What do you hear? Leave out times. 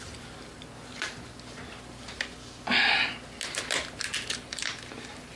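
Cooked lobster shells cracking and snapping as they are broken apart by hand, heard as scattered sharp clicks and crackles.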